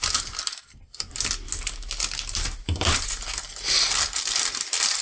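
Thin clear plastic bag crinkling and crackling as a plastic model-kit sprue is handled and slid out of it, with one louder click about three seconds in.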